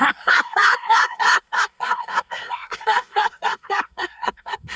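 A woman laughing: a long run of quick, high-pitched giggles, about five a second.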